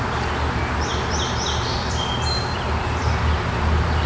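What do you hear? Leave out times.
Outdoor ambience: a steady low rumble.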